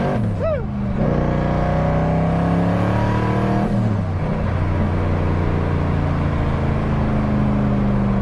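Turbocharged Nissan 300ZX (Z31) engine heard inside its stripped cabin, pulling hard with the pitch climbing, dropping at an upshift and climbing again before a second shift about three and a half seconds in, then holding a steady pitch. A brief squeal comes just before half a second in.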